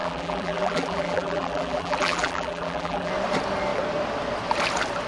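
Shallow stream water sloshing and splashing as a small poodle paddles in it, held in the water by hand; a handful of short, sharp splashes over a steady wash of water.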